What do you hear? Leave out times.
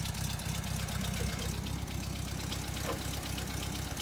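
A 1974 Volkswagen Kombi's air-cooled flat-four engine idling steadily.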